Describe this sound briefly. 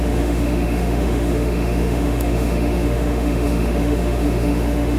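Steady low hum with a faint hiss underneath: constant background noise with no distinct event.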